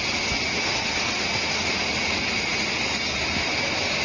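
Steady machine noise: an even hiss with a constant high whine, unchanging throughout.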